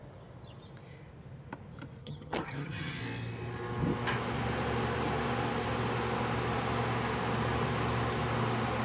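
After a sharp click, the 1977 Lennox condenser unit's compressor and fan motor come on; the hum builds over a couple of seconds and then runs steadily. It is running although the indoor unit is off, which the owner believes is a contactor stuck in the closed position.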